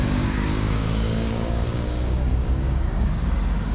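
Street traffic: a motor vehicle's engine passes close, rising slightly in pitch and fading after about two and a half seconds, over a steady low rumble of road noise.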